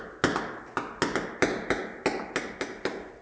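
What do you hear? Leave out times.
Chalk writing on a chalkboard.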